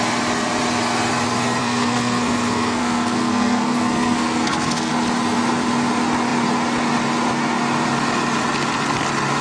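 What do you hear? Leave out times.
New Holland 8870 tractor's diesel engine running steadily under load while a rear-mounted rotary stump cutter grinds into a tree stump, splintering and crushing the wood, with a few sharp cracks.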